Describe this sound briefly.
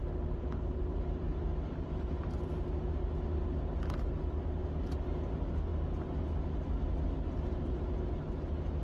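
A car cruising, heard from inside its cabin: a steady low rumble of road and engine noise.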